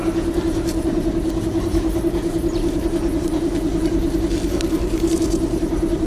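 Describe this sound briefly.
A motor running steadily with a constant-pitched hum and low rumble.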